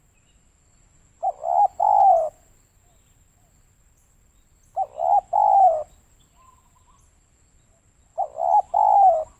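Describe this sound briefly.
Spotted dove cooing.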